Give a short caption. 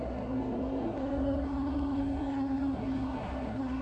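Sport motorcycle engine running hard on a racetrack, heard from an onboard camera with wind rushing over the microphone. Its note holds nearly steady with a slight rise for most of the stretch.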